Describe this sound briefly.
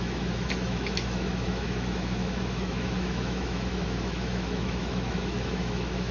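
Steady low mechanical hum throughout, with a few faint short clicks of chewing and food handling.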